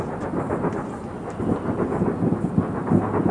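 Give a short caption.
Distant fireworks.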